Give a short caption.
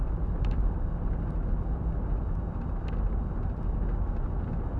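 Car cruising at highway speed, heard inside the cabin: a steady low rumble of tyres and engine.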